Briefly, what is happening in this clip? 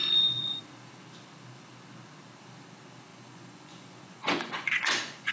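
Skype incoming-call ringtone on a smartphone.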